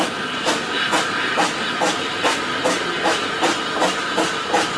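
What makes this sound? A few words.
steam locomotive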